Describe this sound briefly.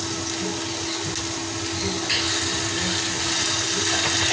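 Whole chicken sizzling on a stovetop grill pan over a gas burner.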